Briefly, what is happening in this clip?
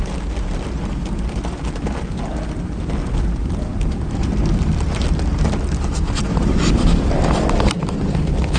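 Soft crinkling and rustling as kittens move about inside a plush tent-shaped cat bed.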